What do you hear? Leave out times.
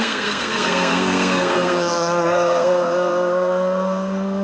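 Citroën C2 rally car's engine pulling hard past the spectators.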